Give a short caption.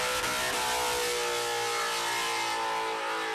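Car engine held at high revs for a long stretch with a steady pitch.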